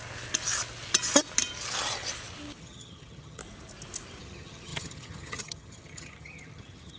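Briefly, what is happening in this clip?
Metal spatula stirring and scraping through thick jujube pickle in a metal cooking pot, clinking sharply against the pot's sides over a steady sizzling hiss.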